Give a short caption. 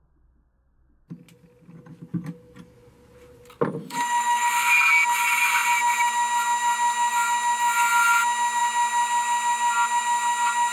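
A few clicks and knocks of a collet chuck being tightened on a small wood lathe.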